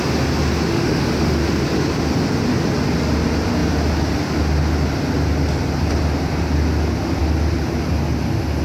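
Passenger express train pulling out along the platform, its coaches rolling past with a steady noise of wheels on rail and an uneven low rumble that swells and dips.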